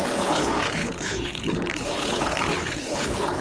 Sound effects > Human sounds and actions
burpfart biomachine 1 - premix 2
diarrhea, bubble-up, cut-the-cheese, burp, eruct, expel, hiccup, regurgitate, air-biscuit, break-wind, gurgle, flatulate, let-one-slip, death-metal, toot, cesspit, pass-gas, one, discharge, exhale, vomit, poot, fart, rip, belch, rift